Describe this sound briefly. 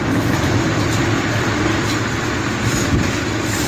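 Steady background hum or rumble that never lets up, with a few faint light clicks of chopsticks against plates and bowls.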